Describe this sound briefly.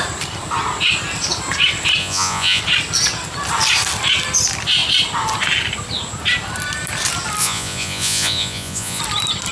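Chickens and small birds calling.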